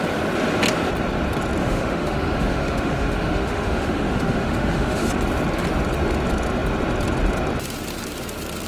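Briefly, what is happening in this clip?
Diesel engine of a snow plow dump truck running steadily at idle.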